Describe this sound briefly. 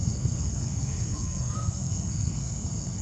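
Steady high-pitched chorus of insects.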